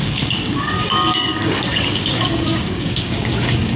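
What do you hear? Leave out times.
Battered banana fritters frying in hot oil: a steady sizzle with scattered crackles, plus occasional knocks and brief clinks.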